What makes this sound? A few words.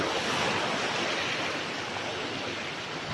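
wind and surf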